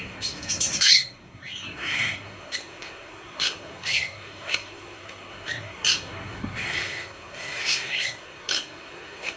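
Jenday conures squawking: a string of short, sharp calls, about two a second, loudest around a second in.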